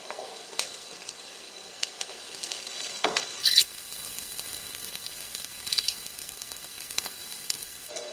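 Chopped onion and garlic sizzling steadily in hot oil in a nonstick frying pan, with a silicone spatula knocking against the pan a few times; the loudest knocks come a little before halfway.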